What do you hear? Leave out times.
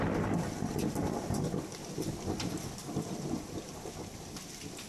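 Heavy rain falling in a thunderstorm: a steady hiss with scattered drop impacts.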